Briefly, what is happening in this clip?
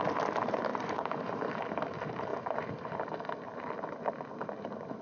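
A rough, crunching and clattering noise full of sharp clicks.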